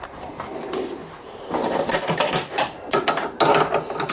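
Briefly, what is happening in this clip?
Adjustable hand reamer with a pilot guide being turned through steam-engine main bearings.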